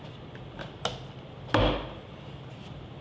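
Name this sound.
cordless drill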